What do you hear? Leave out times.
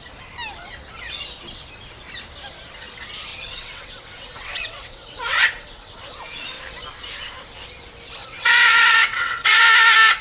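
Green-winged macaw squawking.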